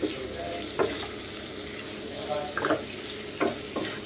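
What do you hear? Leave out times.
Cauliflower and radish pieces being stirred with a wooden spatula in a pan of hot mustard oil and spices: a steady soft sizzle, broken by several short, sharp scrapes and knocks of the spatula against the pan.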